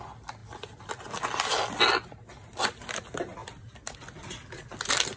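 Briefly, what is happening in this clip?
Rustling, crinkling and light tearing of packaging as a cardboard mystery-mini box and its wrapping are handled and opened, with many small clicks and scrapes.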